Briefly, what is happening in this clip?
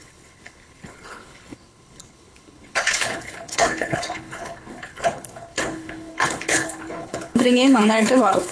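A steel ladle scraping and clinking against a steel pot while raisins are stirred in sizzling hot fat.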